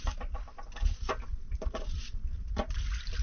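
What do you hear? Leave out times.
Water sloshing and splashing.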